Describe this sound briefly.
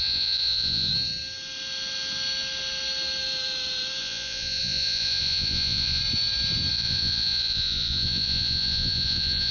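Electric jigging reel's motor whining steadily as it winds.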